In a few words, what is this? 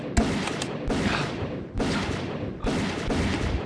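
gunshot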